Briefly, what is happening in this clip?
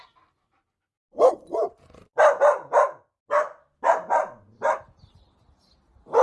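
Dog barking.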